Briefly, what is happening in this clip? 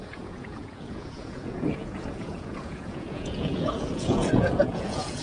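Wind noise on the microphone and choppy sea around a small inflatable boat, with scattered indistinct voices.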